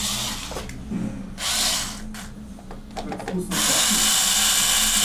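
Power tool whirring in bursts while the oil pan bolts are being taken out: a short burst at the start, another about one and a half seconds in, then a longer steady run from near four seconds in.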